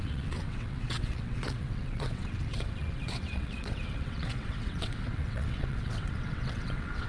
空軍十二村, Hsinchu City - Footsteps
in the park, Birds sound, Footsteps, Formerly from the Chinese army moved to Taiwans residence, Binaural recordings, Sony PCM D100+ Soundman OKM II